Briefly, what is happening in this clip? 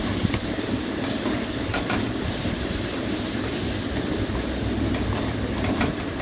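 Onion-tomato spice masala sizzling steadily in hot mustard oil in a metal kadai as it is fried down. Now and then a wooden spatula stirs and scrapes it, giving a few light ticks.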